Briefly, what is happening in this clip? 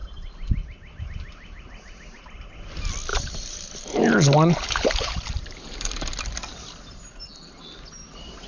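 Shallow creek water sloshing and splashing around a wading angler, with irregular knocks and handling thumps as a caught fish is dealt with.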